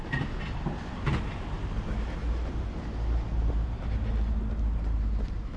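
City street traffic with the low engine rumble of a heavy vehicle such as a bus or truck, swelling about two and a half seconds in and easing near the end. A few sharp clicks sound about half a second in.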